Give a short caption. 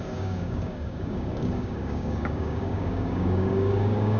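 Inside a car.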